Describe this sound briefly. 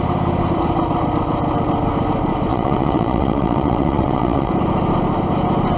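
Predator 670cc V-twin engine of a Yerf Dog 3203 go-kart running under way.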